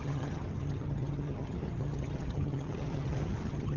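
Steady wind noise on the microphone over the low drone of motorboats out on the river, with small waves lapping at the shore.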